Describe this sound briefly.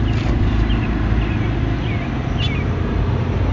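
Steady low background rumble.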